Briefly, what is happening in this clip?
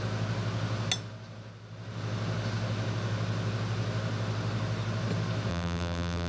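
A steady, loud machine hum with a strong low drone and a few steady higher tones, the constant background noise of a welding shop.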